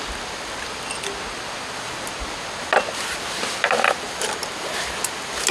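A utensil knocking and clinking against a stainless steel Sierra cup on a camp gas burner as the drink in it is stirred: one sharp knock about two and a half seconds in, a quick run of clicks a second later, and one more near the end, over a faint steady hiss.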